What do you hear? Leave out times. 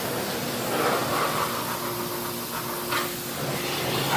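Self-serve car wash high-pressure wand on spot-free rinse, a steady hissing spray of water hitting a pickup truck's body panels, windows and wheel well. It surges as the stream moves.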